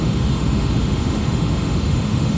Mid-Town Belvedere, Baltimore, MD, USA - Metal Forging
Recorded in the outdoor metalworking area behind Station building where blacksmithing was taking place. You can hear the tinging of hammer on anvil as well as the drone of various machinery outside the building.